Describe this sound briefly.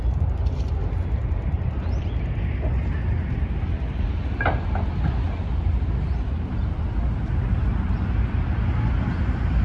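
Wind blowing on the microphone, a steady low rumble, with a few faint brief sounds in the distance.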